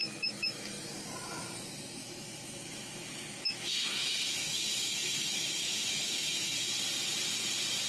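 Hot air rework station: a quick run of about eight short beeps as its airflow is stepped down to around 40%, one more beep about three seconds in, then a steady hiss of hot air from the nozzle. The airflow is turned down so the small diode being resoldered is not blown off its pads.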